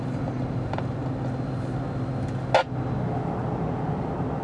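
Steady engine drone and road noise inside a moving car's cabin, with one short sharp burst a little under three seconds in.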